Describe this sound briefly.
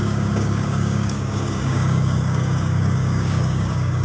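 Motor vehicle engine and road noise heard from inside a small open-sided passenger cab while riding, a steady low drone.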